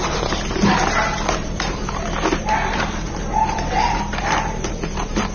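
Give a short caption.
Scissors snipping folded paper, with the paper rustling as it is handled: a scatter of short, irregular clicks and crinkles.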